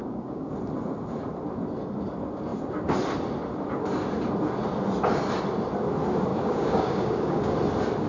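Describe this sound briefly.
Sakamoto Cable funicular car running downhill: a steady rumble of its steel wheels on the rails with a faint hum and scattered sharp clicks.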